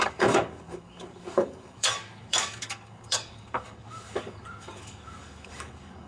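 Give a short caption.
Irregular sharp clanks and knocks of hand tools and loose parts against the fan assembly at the front of a truck engine, as a bolt is worked loose by hand. There are about a dozen strikes at uneven spacing.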